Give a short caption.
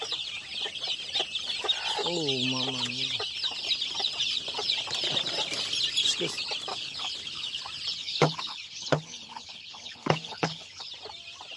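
Chickens in a coop.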